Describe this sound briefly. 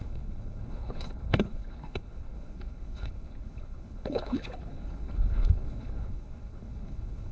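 Water splashing and sloshing as a landing net holding a freshly caught trout is lifted out of the water, with scattered knocks from handling the net and a low wind rumble on the microphone.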